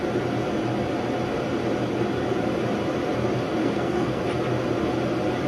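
Portable shop heater running: a steady, unchanging noise with a constant low hum.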